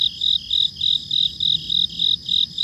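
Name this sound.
cricket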